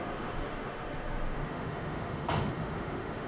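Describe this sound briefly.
Tractor engine idling steadily.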